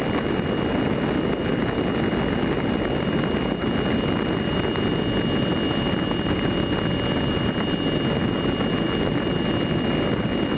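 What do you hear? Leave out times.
Airborne RC electric ducted-fan jet (70 mm fan driven by a 2400 kV outrunner) heard from a GoPro riding on top of it: steady, loud rushing of fan and airflow buffeting the camera.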